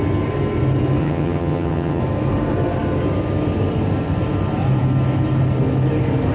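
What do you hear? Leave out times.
Steady hum and rumble of an indoor mall concourse, with no clear single event standing out.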